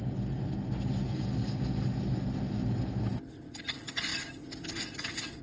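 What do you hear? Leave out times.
Eggplant and potato cubes sizzling in hot oil in a frying pan over a steady low hum.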